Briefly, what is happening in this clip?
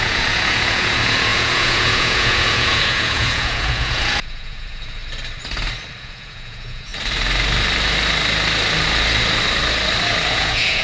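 Go-kart engine running at speed, recorded from on board the kart.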